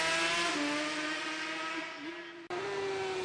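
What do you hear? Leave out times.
Yamaha RD500 four-cylinder two-stroke engine at high revs as the race bike passes close.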